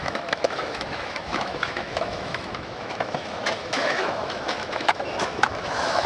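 Skateboard wheels rolling over the concrete of a skatepark bowl, broken by sharp clacks of boards and trucks hitting the concrete; the two loudest clacks come a little after five seconds in.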